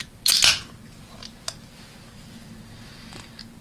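Two sharp clicks close together about half a second in, then a few lighter clicks and taps as hand tools and chainsaw parts are handled on a workbench, over a faint steady hum.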